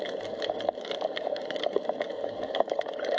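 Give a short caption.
Underwater ambience picked up by a camera on the seabed: a steady water hiss with a constant crackle of many small clicks.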